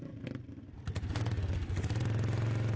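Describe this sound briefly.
A classic two-stroke dirt bike's single-cylinder engine settles after a rev and runs more quietly.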